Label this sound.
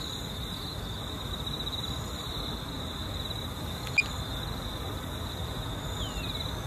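insects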